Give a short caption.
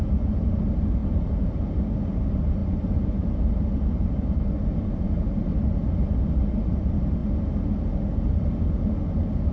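Pickup truck engine idling steadily, heard from inside the cab.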